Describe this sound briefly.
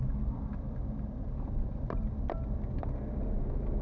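Car driving along a street, heard from a dashcam inside the cabin: a steady low rumble of road and engine, with irregular sharp clicks and rattles.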